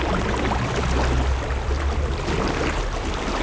The city was flooded during the night, because of a very big storm in the city of Genappe. Normally on this place there's no river, but this morning there's water and waves.